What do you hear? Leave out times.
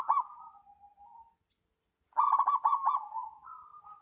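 Zebra dove (perkutut) cooing: four loud, rapid staccato trilled phrases, with softer short coos before, between and after them.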